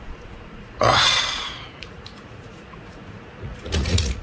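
A person's long breathy sigh about a second in, fading away, then faint clicks and a short knock from the reel being handled near the end.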